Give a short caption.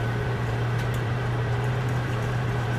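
Pork chops in lemon butter sauce sizzling in a skillet, a steady hiss with a few faint crackles, over a constant low hum.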